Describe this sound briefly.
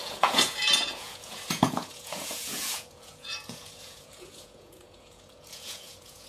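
Plastic wrapping rustling and crinkling as microscope parts are handled in their foam packaging.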